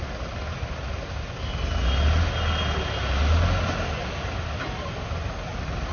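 Diesel engine of a hydra mobile crane running under load while hoisting, with its low rumble swelling louder twice, about two and three and a half seconds in.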